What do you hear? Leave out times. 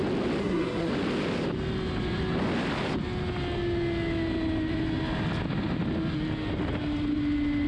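2008 Yamaha R1's inline-four engine through a Remus full exhaust system, running at a steady motorway cruise.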